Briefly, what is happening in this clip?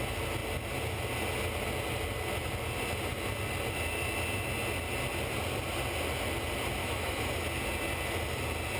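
Folland Gnat's Bristol Siddeley Orpheus turbojet running steadily, heard from inside the cockpit as the jet rolls along the runway: a loud, even rushing noise with a faint high steady whine.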